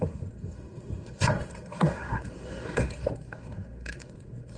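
A large kitchen knife cutting an onion in half on a bamboo cutting board: three sharp knocks of the blade against the board about a second apart, with lighter taps and handling between them.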